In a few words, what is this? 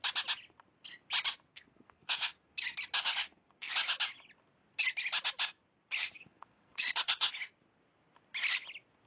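parrot chick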